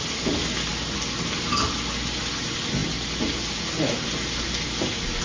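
Onion, mushroom and spinach sizzling steadily in bacon grease in a frying pan, with one short clink about one and a half seconds in.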